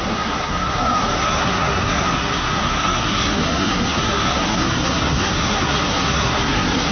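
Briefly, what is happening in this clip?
Ocean surf breaking and washing up a sandy beach: a loud, steady rushing noise with a strong low rumble.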